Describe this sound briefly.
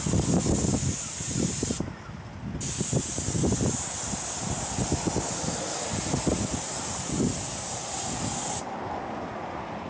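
Airless paint spray gun on an extension pole hissing as it sprays exterior paint.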